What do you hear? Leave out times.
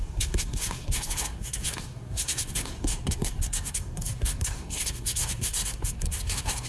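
Felt-tip marker writing on paper: a quick run of short scratchy strokes as letters and symbols are written out, over a steady low hum.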